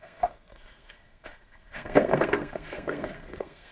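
Raw potato chunks tipped from a plastic bowl, tumbling and clattering onto a metal baking tray: scattered knocks at first, then a thicker run of rattling from about two seconds in.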